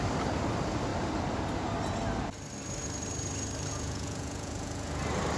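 Street traffic noise from cars moving on a city street. It drops suddenly about two seconds in, then slowly builds again.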